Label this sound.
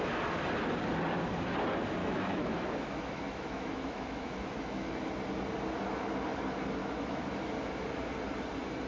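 jet engine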